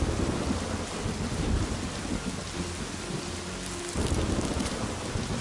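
Steady rain falling with low thunder rumbling under it; the rumble breaks off briefly about four seconds in, then returns.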